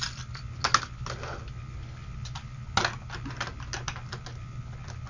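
Scattered, irregular clicks of typing on a computer keyboard, faint, over a steady low hum.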